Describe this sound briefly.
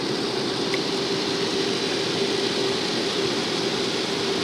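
Automatic car wash spraying water and foam onto a car's windscreen, heard from inside the cabin: a steady hiss over a constant low hum.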